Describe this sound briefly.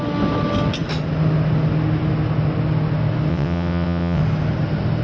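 Link-Belt 330LX excavator's Isuzu six-cylinder turbo diesel running steadily with a constant low hum.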